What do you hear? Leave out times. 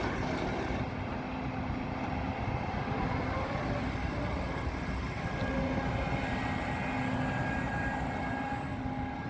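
Liebherr R924B crawler excavator running and travelling on its steel tracks.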